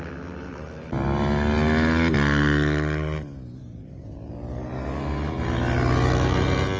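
Racing superbike engines at high revs as bikes pass on the track. A loud pass starts suddenly about a second in, and its pitch drops steeply near the middle. Then another engine climbs in pitch and loudness and eases off near the end.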